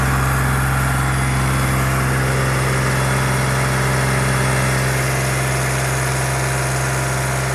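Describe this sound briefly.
Sonalika DI 35 tractor's diesel engine running steadily under heavy load, pulling through sandy soil: a new engine being run in at full load.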